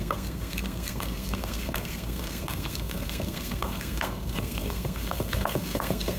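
A utensil stirring flour and Greek yogurt in a plastic mixing bowl, making irregular light clicks and taps as a two-ingredient dough is mixed.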